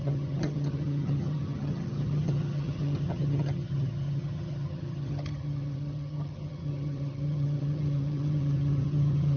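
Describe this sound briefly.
Handling noise as a thermostat controller's circuit board is fitted into its plastic case: a few sharp clicks.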